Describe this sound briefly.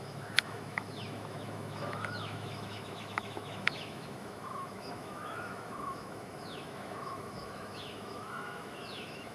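Birds calling.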